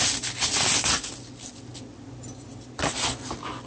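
Bubble wrap rustling and crinkling as it is pulled off an air fryer's round grill plate: a few short rustles in the first second, then quiet, then another brief rustle about three seconds in.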